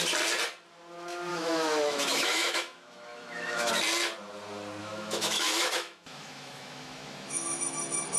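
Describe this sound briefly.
Cordless Makita impact driver driving screws into pine boards: several runs in a row, each a rising motor whine that turns into a rapid hammering rattle as the screw bites, with short pauses between them.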